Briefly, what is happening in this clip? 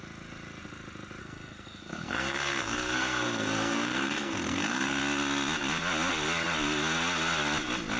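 Honda CRF dirt bike engine revving up and down as it is ridden, with clatter and scraping from the bike over rough ground.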